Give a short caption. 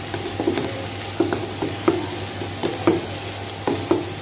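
Spoon stirring fried bitter gourd (karela) into chana dal masala in a karahi over the heat.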